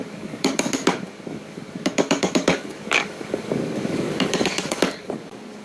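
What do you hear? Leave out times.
Wood chisel chopping out a mortise in a solid timber chair leg, driven with quick bursts of sharp taps, several taps per burst, about ten bursts with short pauses between.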